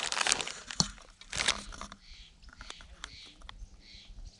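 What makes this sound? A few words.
plastic bag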